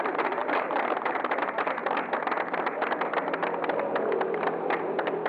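A crowd applauding, the claps thinning out toward the end. A vehicle engine runs underneath in the second half.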